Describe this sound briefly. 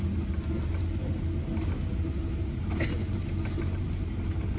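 Inside the cabin of a Boeing 777-300 on its landing rollout.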